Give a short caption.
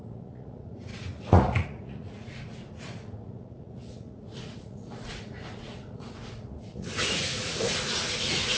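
A hand kneads chicken pieces in a thick, wet marinade in a plastic container, making soft wet squelches and small sticky clicks.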